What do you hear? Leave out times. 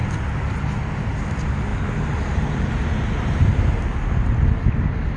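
A low vehicle engine hum over steady outdoor rumble.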